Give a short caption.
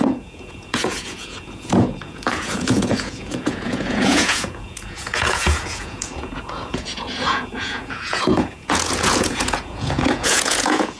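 Packaging being handled and opened by hand: cardboard and plastic crinkling and tearing in many short, irregular bursts.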